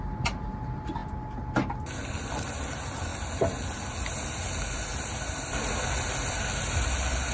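A few sharp taps, then, about two seconds in, a steady sizzle of vegetables sautéing in olive oil in a pan, which cuts off abruptly at the end.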